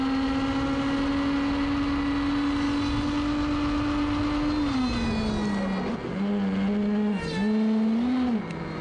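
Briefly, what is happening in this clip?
Nitro RC truck's small two-stroke glow engine, heard close from an onboard camera, running at high revs in several long held pulls.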